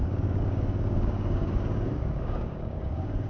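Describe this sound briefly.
Royal Enfield Interceptor 650's 648 cc parallel-twin engine running at a steady cruising speed, with wind and road noise. The engine note eases slightly now and then.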